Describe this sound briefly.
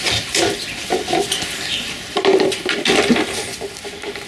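Border collie puppies moving about in straw.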